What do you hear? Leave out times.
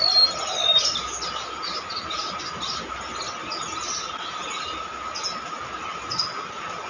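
Golden-bellied gerygone (rametuk laut) singing: shrill, thin whistled notes that mostly slide down in pitch, given in quick runs with short pauses between. A steady faint high tone hums underneath throughout.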